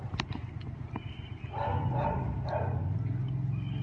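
Dogs at play, a Doberman and a Kerry Blue Terrier puppy, vocalising, with a few sharp clicks in the first second. A low steady hum comes in about two seconds in and continues.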